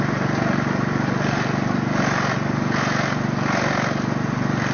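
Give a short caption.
Small petrol engine running steadily, driving a chaff cutter that shreds plant stalks and leaves as they are fed into it.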